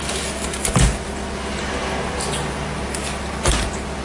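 Two dull thumps, about half a second in and again nearly three seconds later, with a few faint clicks over a low steady hum.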